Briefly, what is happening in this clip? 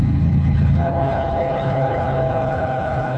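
Union Pacific freight train passing.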